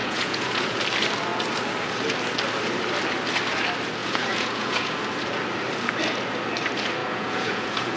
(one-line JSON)
{"title": "Rue Saint-Paul O suite, Montréal, QC, Canada - Le Petit Dep on Saint-Paul", "date": "2021-01-02 17:03:00", "description": "Recording of a popular Montreal Old Port Street, Saint-Paul, pedestrians are walking through the snowy sidewalks and passing vehicles.", "latitude": "45.50", "longitude": "-73.56", "altitude": "22", "timezone": "America/Toronto"}